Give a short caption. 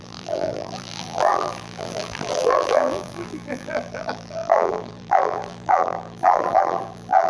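Rottweiler barking at a goat in a long series of short, quick barks, in runs with brief pauses between them.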